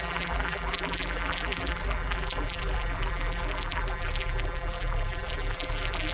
enscherange, rackesmillen, water behind dam
At the mills dam. The sound of the mill stream water floating thru and over the closed dam gates.
Enscherange, Staudamm, Wasser hinter Damm
Auf dem Staudamm. Das Geräusch des Wassers das übr und durch die geschlossenen Dammplatten fließt.
Enscherange, Rackes Millen, l’eau derrière le barrage
Le barrage du moulin. Le bruit de l’eau du ruisseau du moulin coulant à travers et par dessus les portes fermées du barrage.
Enscherange, Luxembourg, 23 September 2011, 18:23